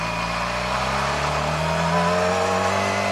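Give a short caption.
Yamaha R6 inline-four engine running under the rider.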